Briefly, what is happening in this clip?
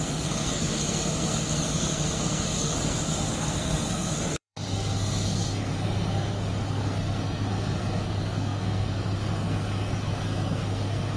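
Combine harvesters' diesel engines running steadily while they unload grain into a truck.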